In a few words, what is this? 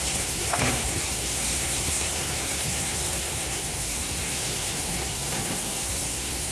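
wind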